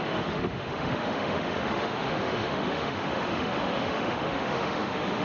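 Tsunami floodwater surging over land and carrying debris: a loud, steady rush of moving water, with some wind on the microphone.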